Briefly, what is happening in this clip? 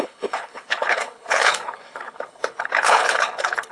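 Light metallic clicks and rattles as a lock cylinder, keys hanging in it, is worked into the lock of an aluminium security gate.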